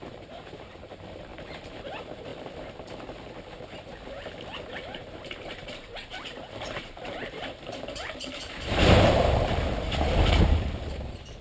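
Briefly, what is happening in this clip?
A quail flock feeding with soft, scattered chattering calls.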